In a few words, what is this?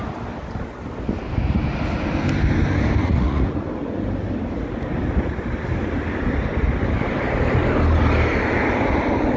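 wind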